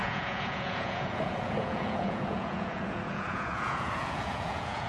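Highway traffic going past: a steady rush of tyres and engines, swelling as a vehicle passes about three and a half to five seconds in.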